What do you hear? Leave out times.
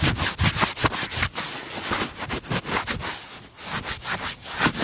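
A cloth rag rubbed briskly over a shoe's treaded sole and edges in quick scratchy strokes.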